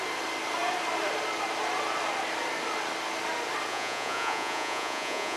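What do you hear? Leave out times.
Indistinct voices in the background over a steady mechanical hum with a faint constant high whine.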